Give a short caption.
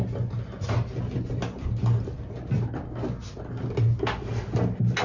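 Hands working an electrical wire in the framing at the top of a wall recess: scattered small clicks, taps and rustles.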